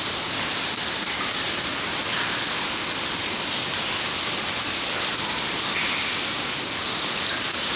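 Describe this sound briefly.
Water dripping in a cave: scattered single drips at irregular intervals over a steady hiss.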